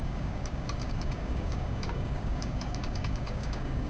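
Computer keyboard key tapped over and over, scattered clicks at first and then a quick run of about eight a second, repeating the duplicate command to copy a MIDI part along a track in the DAW.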